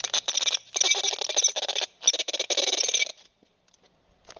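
Loud, rough scratching and rubbing noise close to the microphone, in three stretches with short gaps, stopping about three seconds in; after that only a few faint clicks.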